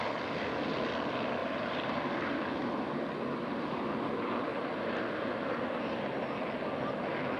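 Engine noise of an F-14 Tomcat's twin jet engines together with an F7F Tigercat's twin radial piston engines as the pair take off and climb away in formation, a steady continuous roar.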